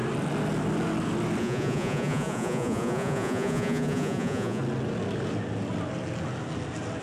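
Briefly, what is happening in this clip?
A pack of BriSCA F1 stock cars' V8 engines racing together. Several engine notes rise and fall over one another as the cars accelerate and lift off around the oval.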